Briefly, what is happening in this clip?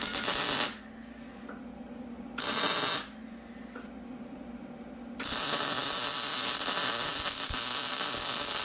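110-volt MIG welder running .023 wire on 3/16-inch plate at its maximum setting.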